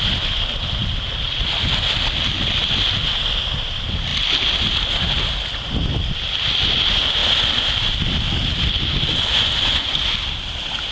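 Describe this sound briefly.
Wind buffeting the microphone over small waves breaking and washing up on a sandy shore.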